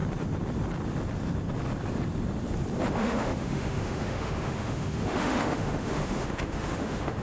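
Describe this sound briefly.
Loud, steady wind rush buffeting the microphone of a motorcycle riding at highway speed, mixed with road noise, with a few brief surges.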